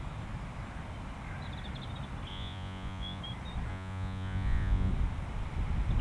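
Outdoor field ambience: a low wind rumble on the microphone that grows stronger about halfway through, with faint distant bird calls about one and a half seconds in.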